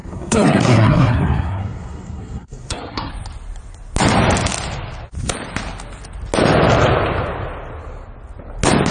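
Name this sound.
firecracker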